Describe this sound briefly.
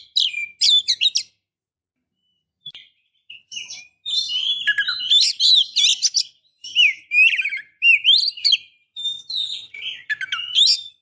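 Female oriental magpie-robin calling.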